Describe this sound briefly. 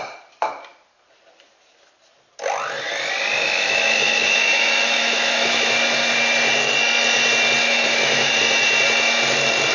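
Electric hand mixer creaming butter and sugar in a glass bowl: a couple of short clicks.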